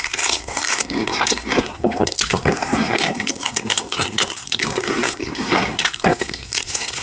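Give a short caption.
Close-miked eating of spicy marinated crab (yangnyeom gejang).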